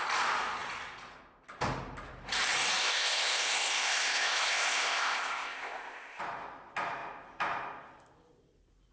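Power tool running in two long bursts, the second starting with a sharp knock about one and a half seconds in, then three short bursts in quick succession near the end.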